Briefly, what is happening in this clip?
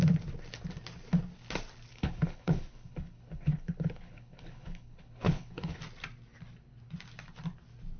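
Plastic wrap crinkling and tearing as it comes off a cardboard trading-card box, with scattered taps and knocks from the box being handled and opened.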